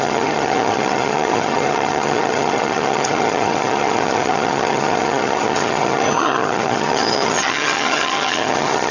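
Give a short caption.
1998 Hitachi Seiki HT23J CNC lathe running with a steady hum holding several tones.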